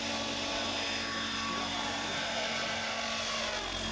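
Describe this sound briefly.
Henseleit TDR radio-controlled model helicopter lifting off and climbing away, its rotor head and drive making a steady high whine with blade swish.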